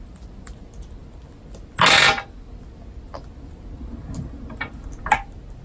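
Amazon parrots' beaks clicking and tapping on plastic bead toys, a run of scattered light clicks. One much louder noisy burst, lasting about half a second, comes about two seconds in.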